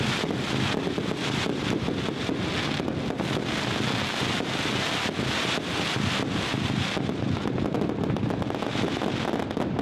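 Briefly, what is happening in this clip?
Fireworks finale: shots and bursts firing in rapid, unbroken succession.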